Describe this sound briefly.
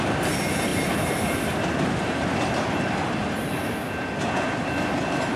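Canadian National autorack freight train rolling past: a steady rumble and clatter of steel wheels on the rails.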